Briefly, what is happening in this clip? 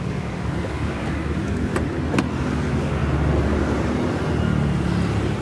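Steady low rumble of background noise.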